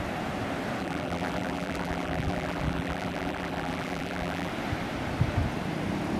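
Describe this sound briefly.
Sea surf washing steadily onto a sandy beach, a constant rushing wash.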